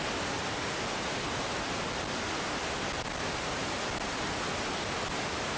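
Loud, steady static hiss, even from the deepest to the highest pitches, with no other sound standing out: noise on the audio track, not a sound from the scene.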